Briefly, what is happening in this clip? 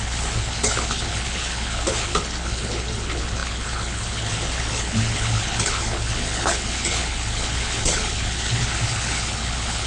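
Potato cubes and tomato frying in oil in a pan, sizzling steadily, with a spatula knocking and scraping against the pan as it stirs.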